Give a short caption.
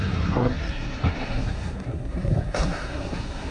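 Wind rushing over a GoPro microphone at riding speed, over the rumble of tyres on a hardpacked dirt and gravel trail, with frequent clacks and rattles from a YT Tues downhill mountain bike.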